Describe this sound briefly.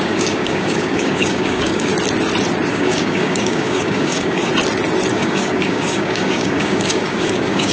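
Stone pestle grinding sambal of fried peanuts, chili and palm sugar in a clay mortar (ulekan and cobek): a steady scraping rub with scattered small clicks and knocks.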